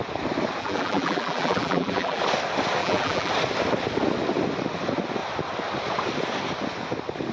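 Sea water rushing and splashing against the bow of a steel sailing ketch under way, with wind buffeting the microphone.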